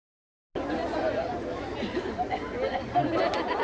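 Several people chattering and talking at once, starting abruptly under a second in after dead silence, with a few sharp clicks near the end.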